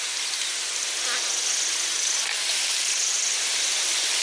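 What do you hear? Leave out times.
Giraffe browsing close-up on acacia: rustling foliage with scattered sharp clicks.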